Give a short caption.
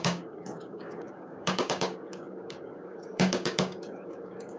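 Birds chirping.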